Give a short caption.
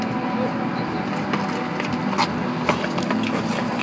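Sneakers stepping and scuffing on asphalt as several people move about.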